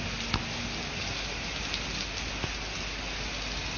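Steady rain falling, a constant hiss with a few sharp taps of individual drops scattered through it.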